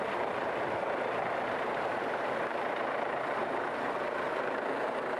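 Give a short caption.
Eurocopter EC135 trauma helicopter flying low overhead: a loud, steady beat of the main rotor over the turbine engines, with several steady tones and no let-up in level.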